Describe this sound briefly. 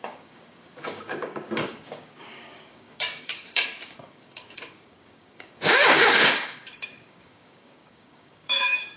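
Socket wrench and extension working bolts in a car's engine bay while the engine's torque mount bolts are undone.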